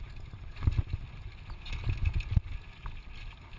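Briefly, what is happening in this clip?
Downhill mountain bike riding over gravel and packed dirt: tyres rumbling and crunching on loose rock, the bike rattling with sharp knocks over bumps, and wind buffeting the camera microphone.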